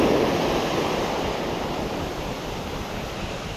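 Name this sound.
wind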